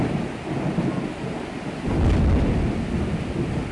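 Heavy tropical rain pouring down, with a loud deep rumble that swells about two seconds in.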